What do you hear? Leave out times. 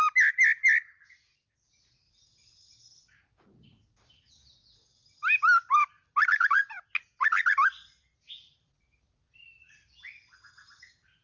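Young white-rumped shama, just moulted out of its speckled juvenile plumage, singing three loud bursts of rapid, repeated high notes, with soft calls between them.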